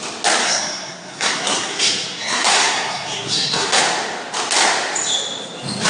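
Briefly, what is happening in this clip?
Squash rally: about ten sharp hits of the ball on rackets and the court walls, each echoing in the court. Short high squeaks of shoes on the wooden floor come between the hits.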